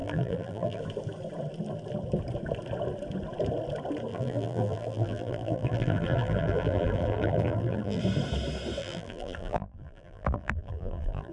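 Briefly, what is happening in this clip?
Scuba regulator breathing heard underwater through a camera housing.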